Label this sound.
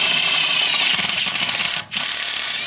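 mechanism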